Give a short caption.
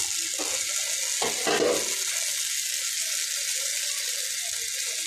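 Soaked broken rice sizzling as it fries in oil and spice paste in an aluminium pot, a steady hiss.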